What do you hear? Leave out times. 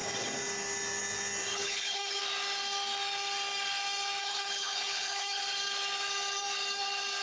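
CNC wood-carving router spindle whining steadily at high speed as its bit cuts into a wooden board.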